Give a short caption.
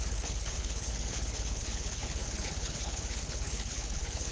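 Allis-Chalmers WD45 tractor engine running steadily while its mounted Roto bale loader picks up a round bale and carries it up the elevator chute.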